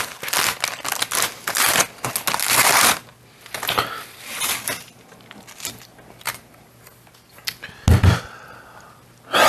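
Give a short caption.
Plastic candy pouch of Airheads Extremes being torn open and crinkled.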